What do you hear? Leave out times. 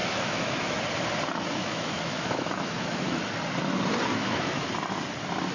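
Several Harley-Davidson V-twin motorcycles running together as the group pulls away, the engine sound growing louder as bikes ride past close by.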